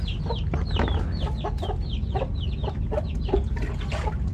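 Chickens peeping and clucking: a run of short, high, falling chirps, about four a second, with some lower clucks among them.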